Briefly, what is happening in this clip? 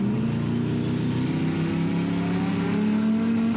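Drag-race car engines revving hard.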